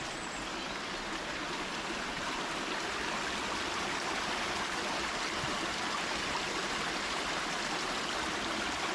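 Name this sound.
stream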